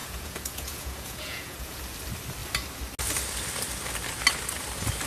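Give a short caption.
Prawns sizzling on a grill, a steady hiss with scattered pops and crackles.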